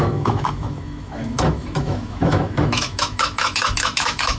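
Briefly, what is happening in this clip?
Wire whisk beating eggs in a plastic bowl.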